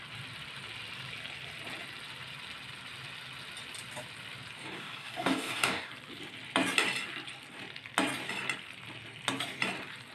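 Boiled jackfruit pieces sizzling in onion-tomato masala in a metal kadai, then being stirred in with a steel slotted spatula: a steady frying hiss, and from about halfway on several scrapes and knocks of the spatula against the pan.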